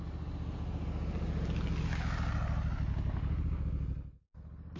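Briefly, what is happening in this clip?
Honda Africa Twin's parallel-twin engine as the motorcycle rides up and passes close by. It grows louder to a peak with a falling pitch as it goes past.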